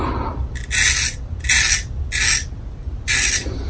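Straight razor blade scraping through lathered stubble on the neck and chin, in four short strokes a little under a second apart.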